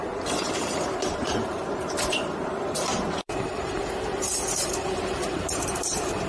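Scattered light clinks and taps of utensils against a stainless steel pot and a metal mesh strainer while blanched greens are stirred and then handled out of the strainer, over a steady low kitchen hum. The sound breaks off briefly about 3.5 s in and then goes on.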